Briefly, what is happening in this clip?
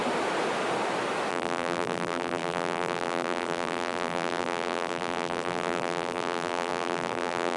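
Surf washing onto a flat sandy beach.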